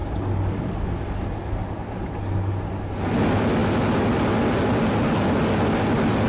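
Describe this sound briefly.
The motor tug Kent's single-screw diesel engine running steadily under way, a low, even hum.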